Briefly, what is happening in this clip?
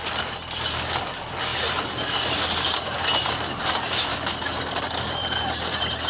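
Kubota KX040-4 mini excavator's diesel engine running steadily while its steel tracks clank and rattle down a trailer's metal ramps.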